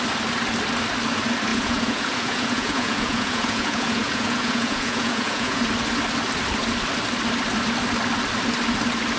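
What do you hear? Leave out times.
Mountain valley stream flowing over rocks: a steady, even rush of water that does not let up.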